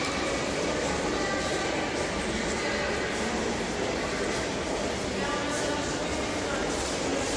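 Steady low rumble of a large indoor public hall with indistinct voices of people talking in the distance, coming and going.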